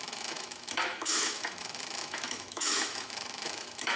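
McCormick-Deering Model M 1½ hp engine being turned over slowly by hand, its flywheel and works clicking and creaking, with a short hissing rush about every one and a half seconds, three times.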